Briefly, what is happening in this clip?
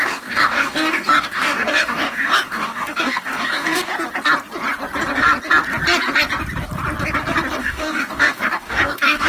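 A flock of young domestic ducks, about 40 days old, quacking continuously, with many voices overlapping into a steady chatter.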